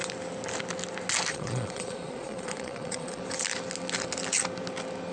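Foil trading-card pack wrapper being torn open and crinkled by hand, with a few sharp crackles about a second and a half, three and a half and four and a half seconds in.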